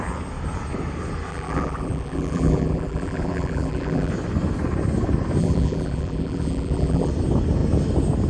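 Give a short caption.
Black Hawk-type military utility helicopters with water buckets slung beneath them, their rotors and turbine engines running as they fly past.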